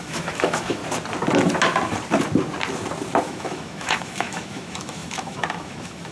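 Scattered light knocks and rustles of children sitting down at a table and handling books, with two louder knocks about one and a half seconds in and just under three and a half seconds in.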